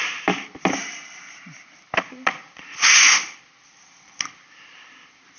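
Scattered light taps and clicks of fingers handling a frozen laptop at a lectern, picked up by a headset microphone, with one louder breath through the nose about three seconds in.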